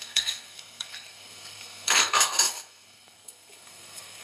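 A spoon clinking and scraping against a small glass bowl as chili sauce is tipped out of it, with a few sharp clicks at first and one louder scraping clatter about two seconds in, lasting under a second.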